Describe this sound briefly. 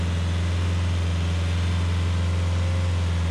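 Rayco RG50 stump grinder's engine running steadily, a low, even drone with no change in load.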